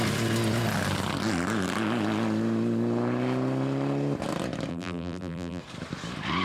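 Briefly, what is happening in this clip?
Rally car engine revving hard.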